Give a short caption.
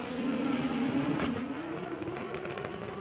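Porsche 911 GT3 RS rally car's flat-six engine revving hard as the car slides through the corners.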